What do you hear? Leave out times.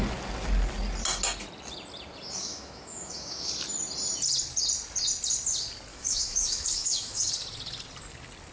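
Small birds chirping in quick repeated phrases throughout.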